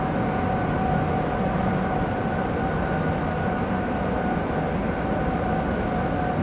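SNCF BB 25500-class electric locomotive pulling away with its coaches: a steady high whine over the rumble of the train on the track.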